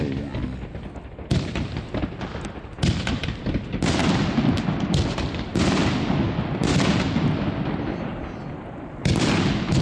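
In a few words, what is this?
fireworks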